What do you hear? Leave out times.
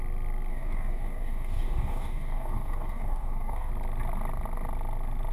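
Boat's outboard motor running steadily, with wind rumbling on the microphone.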